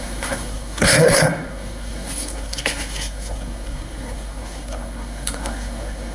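A man's single loud cough close to the microphone, about a second in, over a steady low hum, with a few faint soft ticks afterwards.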